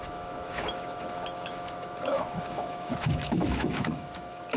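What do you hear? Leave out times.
Knocks and thumps on a boat while a hooked northern pike is fought alongside on a bent rod, over a steady whirring hum.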